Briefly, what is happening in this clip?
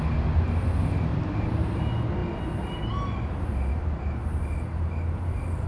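Outdoor night ambience: a steady low rumble.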